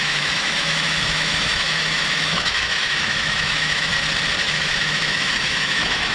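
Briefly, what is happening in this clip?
A radio-controlled car heard from its own onboard camera, driving over rough asphalt. The motor and gears whine, rising and falling with the throttle, over steady tyre and road noise.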